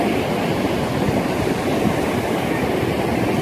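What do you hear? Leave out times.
Ocean surf washing steadily on the shore, an even rushing noise with no break.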